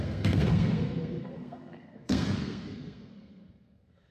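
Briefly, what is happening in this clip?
Sharp smacks of a volleyball ringing through a large gymnasium.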